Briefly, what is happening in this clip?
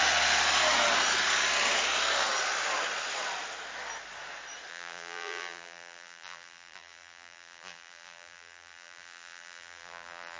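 Engine of a homemade mini-tractor running as the tractor drives close past, its revs rising and falling.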